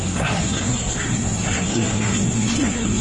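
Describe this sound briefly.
Steady high-pitched insect buzz, crickets, over low outdoor background noise.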